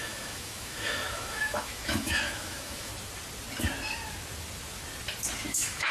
Content warning
I’m always chuckling at characters who vomit in shows because they usually just cough and spit up. Mine action is quite loud, violent, and rough. There’s really no way to do this stealthily.
ill, vomit, Natsot, sick, vomiting